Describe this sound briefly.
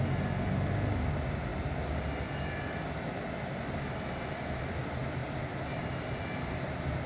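Mercedes-Benz O500U city bus's rear-mounted diesel engine running as the bus drives, heard inside the cabin along with road noise.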